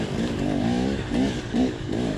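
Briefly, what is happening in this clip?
Enduro dirt bike engine riding off-road, revving up and down constantly as the throttle is worked, with a steady noise of wind and rough trail underneath.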